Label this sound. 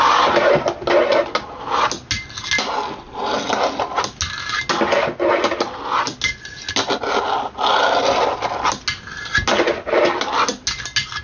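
fingerboard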